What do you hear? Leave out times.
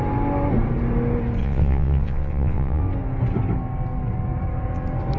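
Nissan GT-R NISMO's twin-turbo V6 heard from inside the cabin while lapping a circuit, over heavy low road and tyre rumble.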